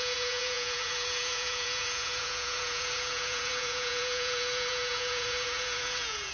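Dremel 4300 rotary tool with a flex shaft attached, running at a steady speed with a single steady whine over motor hiss, on its newly replaced field assembly. About five and a half seconds in it is switched off and the whine falls as the motor winds down.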